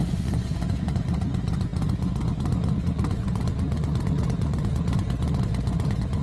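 Motorcycle engine running at a steady idle with a fast, even low rumble, fading out near the end.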